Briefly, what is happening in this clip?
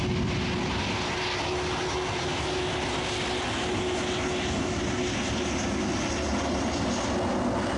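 Airliner engines running loud and steady as an aircraft passes.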